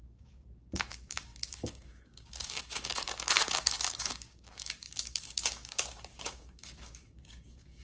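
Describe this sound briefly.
Cellophane wrapper of a trading-card pack being torn open and crinkled.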